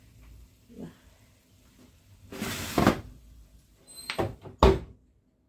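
Oven rack with a tray of turkey wings pushed in with a short scrape, then the oven door shut with two clunks about four and a half seconds in, the second the louder.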